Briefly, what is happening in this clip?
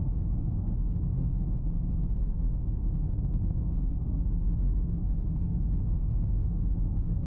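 Car driving over rough, broken asphalt, heard inside the cabin: a loud, steady low rumble of tyres and suspension on the bad road surface.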